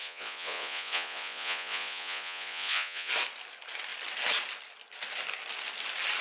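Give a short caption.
Plastic packaging crinkling and crackling as hands unwrap a clothing parcel.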